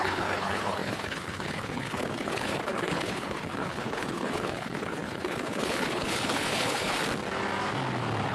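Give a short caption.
Ford Mustang V8 at full throttle from a roll, heard from inside the cabin.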